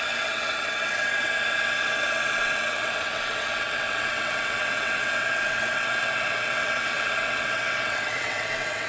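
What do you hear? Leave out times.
Embossing heat gun running steadily, its fan blowing hot air with a constant whine.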